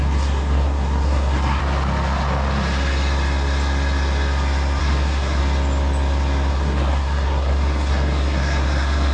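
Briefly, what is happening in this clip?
Sawmill machinery running: the conveyor chains and drives make a loud, steady drone with a constant low hum.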